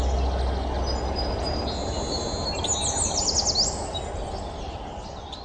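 Birds chirping over a steady background of outdoor noise, with a quick run of high chirps about three seconds in; the whole fades out toward the end.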